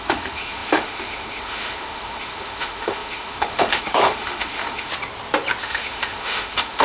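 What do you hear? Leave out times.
Scattered clicks and knocks of a plywood board being set and clamped in a pocket-hole jig.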